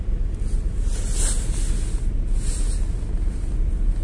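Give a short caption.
A GAZ-A68R52 City minibus riding along, heard from inside: a steady low engine and road rumble.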